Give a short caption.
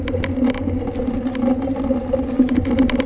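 Full-suspension 29er mountain bike being ridden along a dirt trail: a steady hum with low rumble, broken by frequent small clicks and rattles as the bike goes over bumps.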